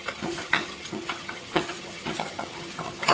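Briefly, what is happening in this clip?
Beaten eggs frying in a nonstick pan while a spatula scrapes and pushes them around in short, repeated strokes.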